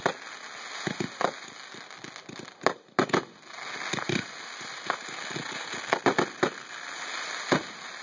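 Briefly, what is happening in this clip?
Consumer firework cakes firing in rapid succession: many irregular launch thumps and shell bursts overlapping, with a continuous crackling hiss between the bangs.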